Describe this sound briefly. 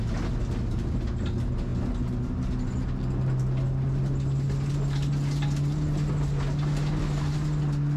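Renault Clio 1.4's four-cylinder petrol engine heard from inside the cabin, held at a steady pitch for much of the time.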